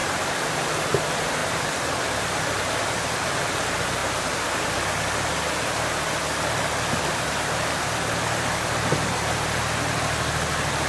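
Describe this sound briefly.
Mountain stream rushing steadily over rocks and concrete slabs.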